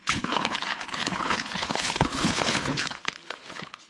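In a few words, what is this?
packaging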